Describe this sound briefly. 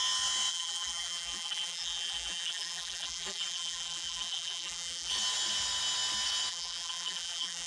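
Small handheld rotary tool running with an abrasive bit, polishing sharp edges off the metal crank arm of a spinning-reel handle.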